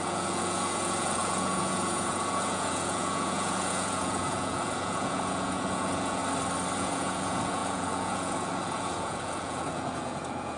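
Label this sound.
tractor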